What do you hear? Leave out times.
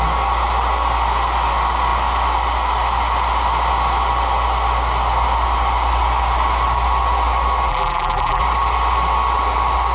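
Handheld 1200 W travel hair dryer running steadily, a rushing of air with a constant high whine, its nozzle held against a computer mouse.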